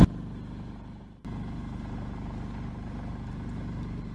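Sailboat's engine running with a steady low drone. A louder burst of the same noise cuts off sharply just after the start, and the sound drops out briefly about one and a half seconds in.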